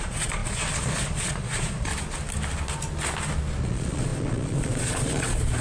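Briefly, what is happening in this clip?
Paper banknotes rustling and flicking as a thick stack is counted through by hand, many quick papery clicks.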